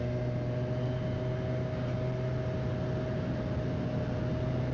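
Honda Dio AF18 two-stroke scooter engine running at a steady, even pitch while riding along, with wind and road noise rushing over it.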